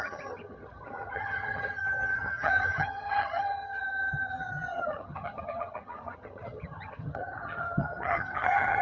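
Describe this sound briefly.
Roosters crowing, about four long crows in turn, some of them overlapping.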